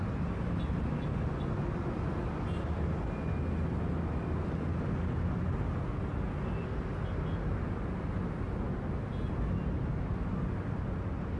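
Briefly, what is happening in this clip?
Jet airliner engines.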